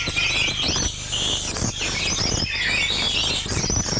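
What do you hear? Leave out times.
Many caged parrots squawking and chirping at once, a dense, continuous chorus of short shrill calls.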